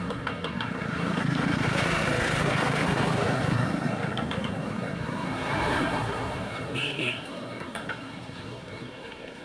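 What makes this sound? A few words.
passing traffic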